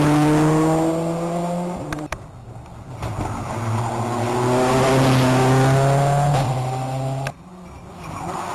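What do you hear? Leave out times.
Rally cars passing one after another at full speed, each engine revving hard and climbing through the gears with quick shifts, about five passes in all. The sound cuts off sharply between several of the passes.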